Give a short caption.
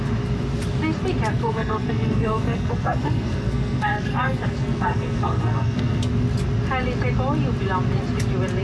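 Steady low rumble of an Airbus A330 cabin on the ground after landing, with a cabin PA announcement in a language other than English running over it.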